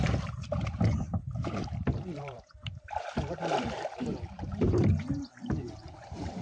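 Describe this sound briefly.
A fishing net full of live fish is hauled over the side of a small boat: water splashing, the wet net and fish scraping and knocking on the hull, with short bits of men's voices.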